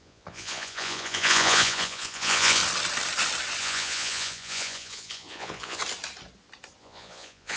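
Tissue paper crinkling and rustling as sneakers are unwrapped and handled in a cardboard shoebox. It starts about half a second in, is densest for the next few seconds, then dies down, with one more short rustle near the end.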